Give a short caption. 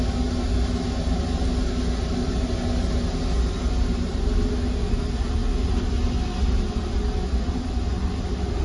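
Steady low drone of a car ferry's engines and machinery heard inside the ship, a deep rumble with a constant hum of several held tones.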